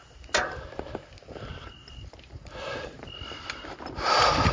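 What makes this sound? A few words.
bicycle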